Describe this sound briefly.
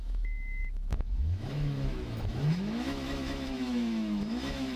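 Honda S2000's four-cylinder VTEC engine being revved in three separate takes, split by abrupt cuts. Each time the pitch climbs and blips up and down several times before falling away. In the last take it settles at a steady high speed.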